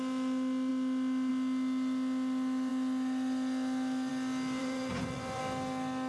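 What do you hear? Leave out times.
Hurco vertical machining center end-milling 17-4 stainless steel with a four-flute solid carbide end mill, the cut giving off a loud, steady, high-pitched singing tone.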